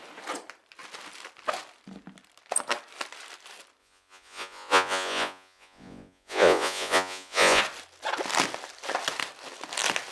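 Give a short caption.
Bubble wrap and plastic packaging being handled and unwrapped, with irregular crinkling and rustling.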